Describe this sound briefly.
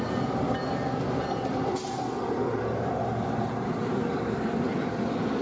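Freight train rolling past: steel wheels on rail, with clicks at rail joints and some wheel squeal.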